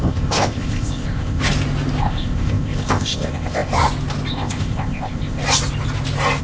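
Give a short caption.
Dogs whimpering and panting in short, scattered sounds over a steady low hum.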